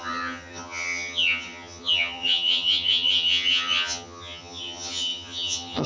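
Birds chirping: two short falling chirps, then a quick trill of high repeated notes, about six a second, that stops about three and a half seconds in. A single sharp knock near the end.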